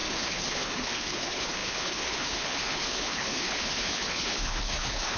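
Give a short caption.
Small waterfall pouring into a river pool: a steady, even rush of falling water.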